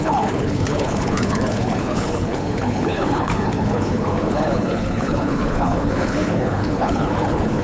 Vetrinjska ulica, Jurčičeva ulica, Maribor, Slovenia - corners for one minute
one minute for this corner - vetrinjska ulica and jurčičeva ulica